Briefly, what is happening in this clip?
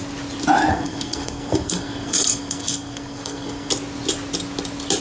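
Small metal camera parts clicking and ticking now and then as a steel bracket is wriggled into place in the chassis of a Rolleiflex Automat TLR, over a steady low hum.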